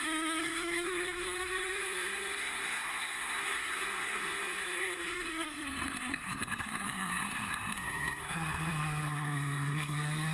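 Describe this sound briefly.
Sport motorcycle engine and exhaust at speed, with wind rush.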